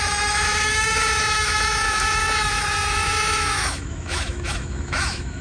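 Small electric gear motor of a YIGONG RC model excavator whining steadily as it drives the machine's movement, cutting off about three and a half seconds in, followed by a few light clicks.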